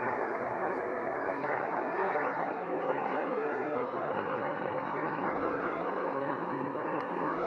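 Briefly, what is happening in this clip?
Boeing 767 freighter's jet engines spooling up into reverse thrust just after touchdown.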